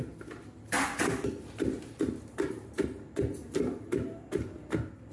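Wooden pestle pounding hot boiled palm fruits in a mortar: a steady run of thuds, about two and a half strokes a second, mashing the pulp loose from the palm nuts.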